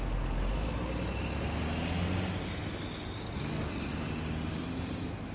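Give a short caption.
EMD SW1500 switcher's diesel engine working as the locomotive approaches hauling a train of tank cars.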